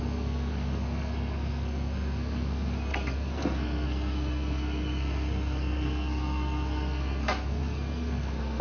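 Wheeled excavator's diesel engine running steadily with a hydraulic hum whose pitch steps up and down a few times. Several sharp clicks cut through it: two close together about a third of the way in, then two more later.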